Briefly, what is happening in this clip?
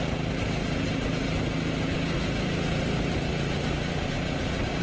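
The 168cc 6.5 hp single-cylinder four-stroke engine of a homemade cargo tractor runs steadily as the vehicle drives along.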